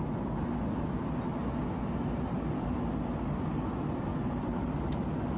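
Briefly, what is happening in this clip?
Steady cabin roar of a Boeing 757-200 in flight, from its Pratt & Whitney PW2037 engines and the air rushing past the fuselage.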